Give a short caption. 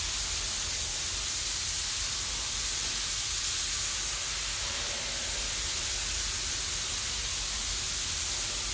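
Compressed-air paint spray guns hissing steadily as paint is sprayed onto a vehicle body, over the low steady rumble of the spray booth's ventilation. The hiss starts at once as the spraying begins.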